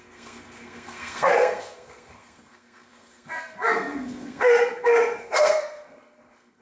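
Dog barking: one sharp bark about one and a half seconds in, then a longer, lower call followed by three quick barks about half a second apart.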